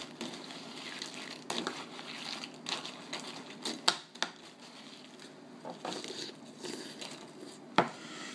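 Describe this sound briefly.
Someone eating cereal: a spoon clicking and knocking against a bowl, with chewing and rustling handling noise close to the microphone.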